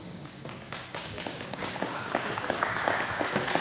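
Audience applauding, starting about a second in and building.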